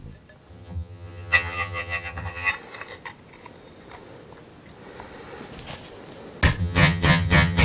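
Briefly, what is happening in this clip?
Claw hammer tapping a sheet-metal panel over the edge of a small bench anvil, bending its tabs 90 degrees.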